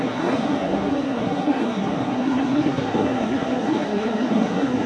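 Steady machine fan hum with a constant low drone underneath, running evenly without change.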